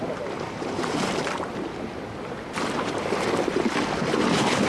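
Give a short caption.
Wind buffeting the microphone over an open-water background, with uneven gusts.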